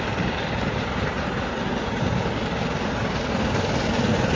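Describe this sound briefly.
BR Britannia class 4-6-2 steam locomotive 70013 and its train approaching at about 60 mph, the locomotive's working and running noise growing steadily louder.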